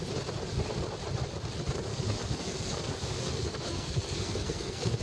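Steady road and engine rumble of a car driving, with wind buffeting the microphone.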